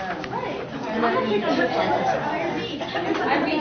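Chatter of several people talking over one another in a large room.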